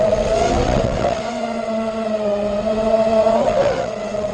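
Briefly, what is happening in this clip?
Eachine Wizard X220 FPV racing quadcopter's motors and propellers whining in flight, the pitch wavering with the throttle.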